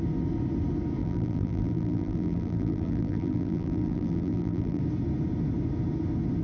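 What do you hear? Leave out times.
Cabin noise of a Boeing 737-800 descending on approach: a steady low roar of airflow and its CFM56-7B engines.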